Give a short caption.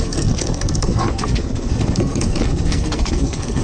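Steady low rumbling noise of a small fishing boat at sea, with many scattered short clicks and knocks.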